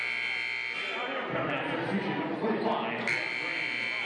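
Basketball arena buzzer sounding a steady buzz that cuts off about a second in, then sounds again near the end, over crowd chatter.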